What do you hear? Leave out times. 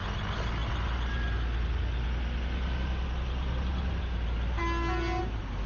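Steady low engine and road rumble heard from inside a vehicle on a rough dirt road.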